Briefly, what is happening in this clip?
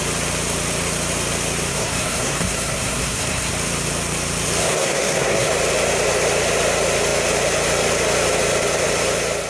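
A pressure washer's engine runs steadily under the hiss of a high-pressure water jet blasting out a rain gutter.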